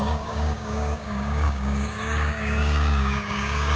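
BMW M57 3.0 inline-six turbodiesel in a Nissan Patrol Y61, revving hard at full throttle through a 3-inch side-exit exhaust while the truck spins its tyres and flings mud. Its low drone dips briefly a few times.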